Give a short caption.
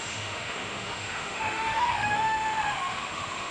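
Steady outdoor background noise with a thin high whine throughout. Short drawn-out bird calls drift in and out.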